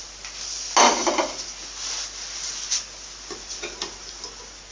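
A ceramic plate set down with a sharp clink about a second in, followed by a few lighter clicks and clatters of crockery and utensils.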